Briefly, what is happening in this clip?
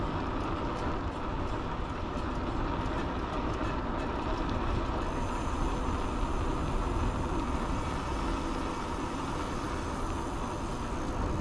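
Wind rushing over the microphone and tyre noise from an e-bike riding along a paved street, with a steady hum running underneath.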